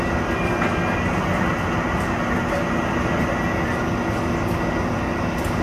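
Boom garbage truck's engine running at a steady drone, with a thin steady high whine above it, while the hydraulic crane arm lifts a large waste bag.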